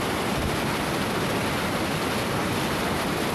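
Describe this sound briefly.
Small waterfall pouring down a rocky, grassy slope.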